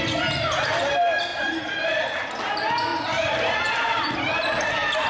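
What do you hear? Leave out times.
Live basketball game sound in an echoing school gym: many voices from the crowd and bench shouting over a basketball bouncing on the hardwood floor.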